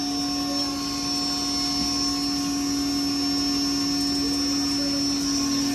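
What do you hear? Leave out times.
20 hp double-chamber stoneless maize grinder running under full load: a steady mechanical drone with several constant whining tones over a rushing noise.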